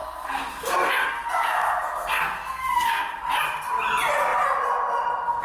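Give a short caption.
Several dogs barking and yipping over one another without a break.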